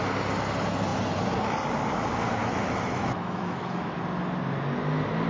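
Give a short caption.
Classic double-decker bus engines running as the buses drive past.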